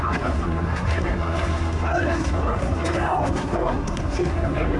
recorded during the emporal soundings workshop
Helsinki, Finland